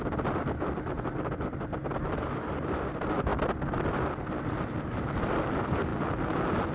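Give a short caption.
Wind buffeting the microphone over the steady drone of a vehicle's engine and tyres at road speed.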